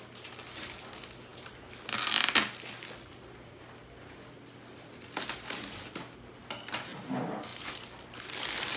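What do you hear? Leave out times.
Clear plastic wrap crinkling and rustling as it is peeled and pulled off a cardboard box, in irregular bursts.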